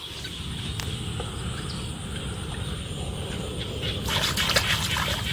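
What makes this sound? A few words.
rustling grass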